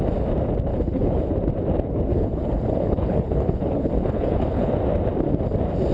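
Wind buffeting an action camera's microphone: a loud, steady low rumble.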